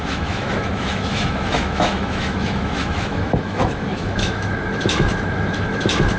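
Cleaver chopping strands of wheat dough into small cubes for cat's-ear pasta, the blade knocking on a wooden board at an uneven pace a few times a second, the sharpest knock about three and a half seconds in, over a steady low hum.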